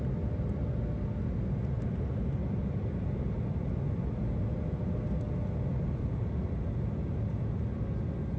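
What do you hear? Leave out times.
Steady cabin noise of an Embraer 175 regional jet, heard from a window seat over the wing: a low rumble of airflow and its two GE CF34-8E turbofan engines, with a faint steady hum above it.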